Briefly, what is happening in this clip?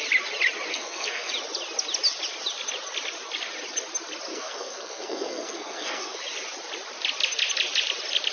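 Outdoor natural ambience: birds calling in repeated rapid trills over a steady, pulsing high insect chirping.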